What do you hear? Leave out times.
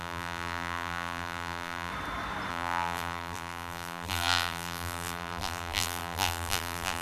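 Chicken pieces being mixed by hand into a wet curd-and-spice marinade in a plastic bowl: soft squishing with a run of sharp little clicks as fingers and chicken knock against the bowl.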